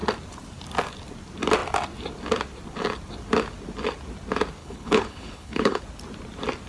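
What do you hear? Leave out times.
Dry chunks of Turkistan white clay crunching and clicking.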